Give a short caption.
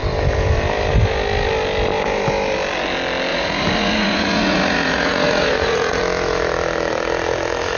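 Electric motors of a radio-controlled Lego snow blower whining as it pushes through deep snow, the whine wavering up and down in pitch.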